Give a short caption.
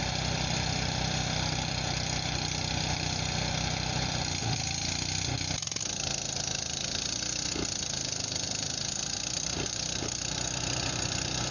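Engine-driven rice threshing machine running steadily while bundles of rice stalks are fed into its drum, a rushing, hissing noise of straw and grain over the engine's hum.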